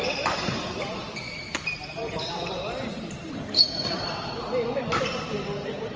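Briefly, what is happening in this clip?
Badminton rackets striking a shuttlecock during doubles play, sharp hits at irregular intervals, echoing in a large hall, with voices mixed in.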